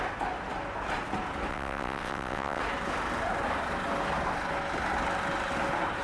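A train of Mk1 passenger coaches rolling slowly past, wheels running on the rails with a steady rumble and a few faint knocks.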